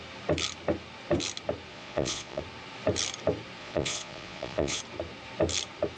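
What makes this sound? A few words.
ratchet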